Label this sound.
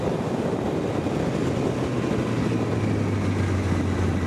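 motorcycle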